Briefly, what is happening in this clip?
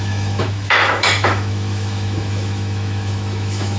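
Steady low electrical hum.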